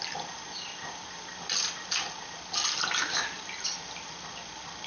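Distilled white vinegar poured from a plastic gallon jug into small plastic cups: faint trickling, with a few short splashes and drips around the middle.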